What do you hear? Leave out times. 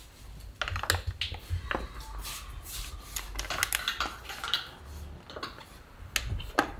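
Scattered clicks, taps and knocks of motorcycle parts and hand tools being handled during assembly.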